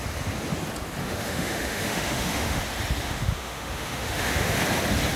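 Small sea waves breaking and washing up the beach, swelling twice, with wind buffeting the microphone.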